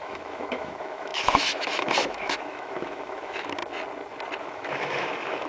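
Handling noise from a handheld camera moved about: irregular rustling and scraping with a few sharp knocks, the loudest about one and a half seconds in and again near the end.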